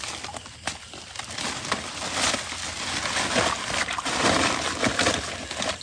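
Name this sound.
water splashing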